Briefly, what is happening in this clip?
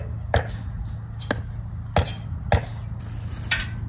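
Hammer blows on a fence stake.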